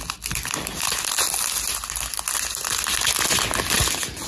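Small clear plastic zip bags of diamond painting drills crinkling and rustling as they are handled, a busy irregular crackle that picks up about a second in.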